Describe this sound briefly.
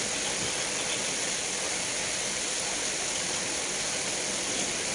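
Steady hiss of background noise, even and unbroken, with no distinct event.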